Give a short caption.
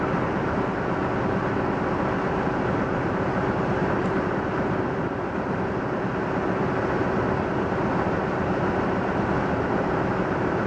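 A train running steadily along a single-track line: a continuous engine drone and running noise with a few steady tones held throughout.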